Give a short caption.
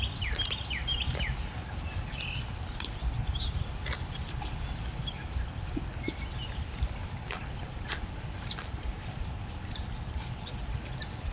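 Small birds chirping and calling again and again over a steady low rumble.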